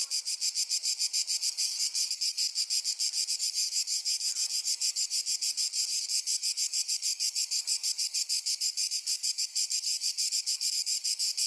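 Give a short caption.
Summer insect chorus: a steady, high-pitched shrill pulsing rapidly and evenly.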